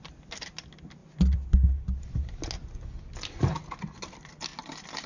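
Scattered light clicks and taps from a hard plastic fishing lure and its packaging being handled and set down in a cardboard box, with a few dull low thumps about one to two seconds in.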